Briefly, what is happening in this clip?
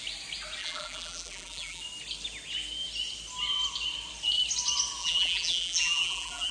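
Several songbirds singing and chirping together.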